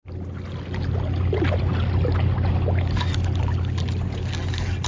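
Water sloshing and splashing over a steady low drone, with a few scattered clicks.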